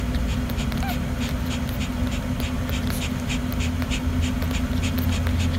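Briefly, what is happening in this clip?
Newborn Bichon Frisé puppies suckling at their mother's teats: a soft, rapid run of small wet smacking clicks.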